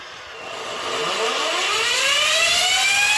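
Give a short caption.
Jet turbine engine on a jet-powered fire truck starting up.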